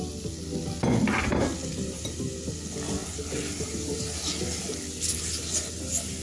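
Silicone spatula stirring semolina into hot ghee and sugar-water in a stainless steel saucepan, the mixture sizzling, with two sharp knocks about half a second in, half a second apart.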